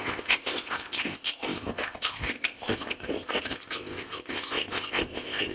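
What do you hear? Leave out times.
Close-miked eating sounds of a person chewing mouthfuls of spicy cold noodles and braised meat: continuous chewing with many small sharp mouth clicks.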